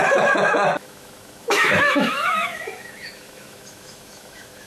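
Two people laughing: a loud burst of laughter in the first second, then a high, wavering laugh about two seconds in that fades away.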